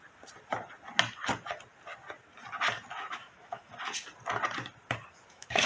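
Irregular soft scuffs and rustles of makeup brushes and cosmetic products being handled close to the microphone, with a louder rustle near the end.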